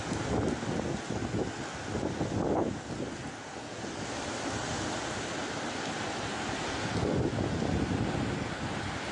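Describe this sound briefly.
Typhoon wind gusting through trees with driving rain.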